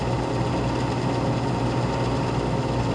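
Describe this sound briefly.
Steady mechanical whir and hum of an 8 mm film projector running, with a thin high tone held throughout.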